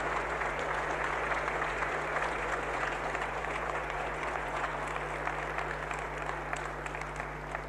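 Audience applauding steadily, dying down a little near the end.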